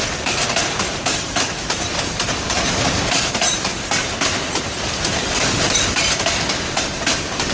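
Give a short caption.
Freight train wagons rolling past close by, their steel wheels clacking over the rail joints in a steady, continuous clatter over a rumbling hiss.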